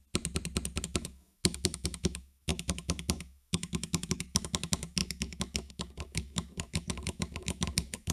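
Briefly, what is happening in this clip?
Akko Cream Yellow linear mechanical switches and keycaps on a caseless, hand-built nine-key macro pad clacking as the keys are pressed rapidly, in quick runs of clicks broken by several brief pauses.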